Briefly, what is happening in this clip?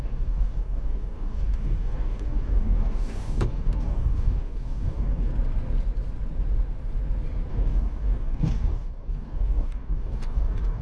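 2004 Chrysler Town and Country minivan running, a steady low rumble of engine and road noise with a few short clicks and knocks scattered over it.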